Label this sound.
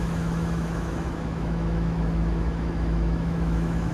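subway train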